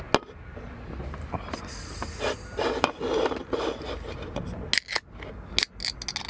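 Small aluminium beer cans being opened: a cluster of sharp pull-tab cracks with short hisses in the second half, among light clicks of metal on the table.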